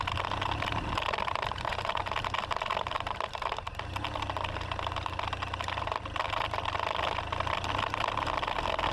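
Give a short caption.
BMW R 1200 GS Adventure's boxer-twin engine running steadily under load as the motorcycle climbs a rough gravel road, with a constant rough rumble over it and no pauses.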